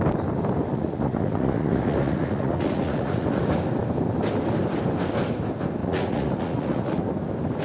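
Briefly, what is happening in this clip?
Running noise of an express train's passenger coach heard from its open doorway: a steady rush of wheels on rails and air, with rapid clattering clicks over the track in the first part.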